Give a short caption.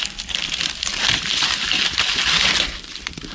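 Dry twigs and leaves crackling and rustling as a wood fire catches in a clay stove.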